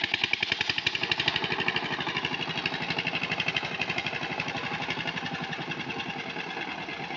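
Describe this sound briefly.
Power tiller's single-cylinder diesel engine running steadily under load in a fast, even beat.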